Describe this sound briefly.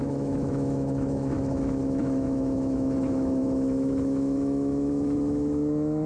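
Suzuki GSX-R1000 K8's inline-four running at motorway speed through a decatted Cobra twin exhaust, with wind rushing over the helmet mic.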